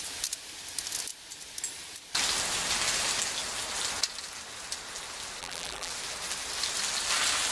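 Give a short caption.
Marinated bulgogi sizzling in a frying pan over a wood-burning Solo Stove, a dense hiss with sharp pops and spatters.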